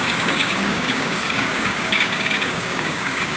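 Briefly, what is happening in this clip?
Several model trains running at once around the tracks of a layout: a steady whirr of small electric motors and wheels rolling on rail, with short clicks now and then.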